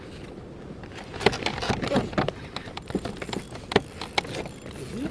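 Water lapping against a plastic kayak hull, with a run of irregular sharp clicks and knocks from fishing gear handled on the boat, loudest about one and a half seconds in and again about four seconds in.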